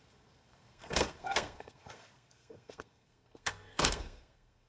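A door being opened and shut: a series of clunks and knocks, the loudest pair about a second in and another pair about three and a half seconds in.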